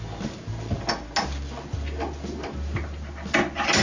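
Small clinks and knocks of hard objects being handled on a workbench, with two sharper clacks close together near the end, over a low steady hum.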